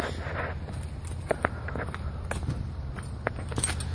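Footsteps on asphalt, a few soft scuffs and ticks over a steady low hum.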